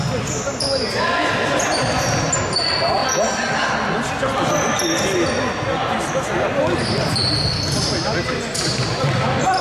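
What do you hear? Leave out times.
Futsal ball being kicked and bouncing on a wooden sports-hall floor, with players calling out, all echoing in a large indoor hall.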